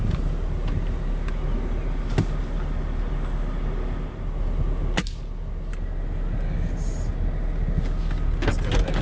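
A single sharp rifle shot about halfway through, fired out of a car's side window, over the steady low hum of the idling car.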